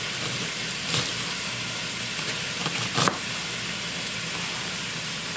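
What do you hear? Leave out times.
Chef's knife chopping a white onion on a plastic cutting board.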